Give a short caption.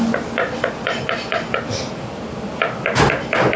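Chef's knife slicing dragon fruit on a plastic cutting board.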